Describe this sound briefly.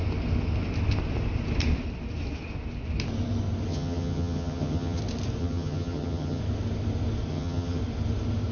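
Tour bus running steadily, heard from inside the cabin: a constant low engine hum with scattered clicks and rattles.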